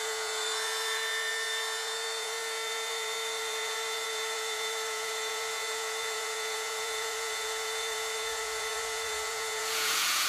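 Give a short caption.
Small electric sanding disc running with a steady whine, its pitch stepping slightly a couple of times.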